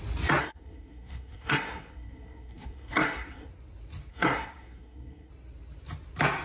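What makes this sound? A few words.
knife chopping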